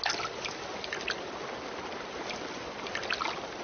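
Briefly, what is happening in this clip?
River water flowing over stones.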